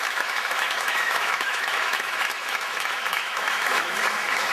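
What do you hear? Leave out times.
Audience applauding.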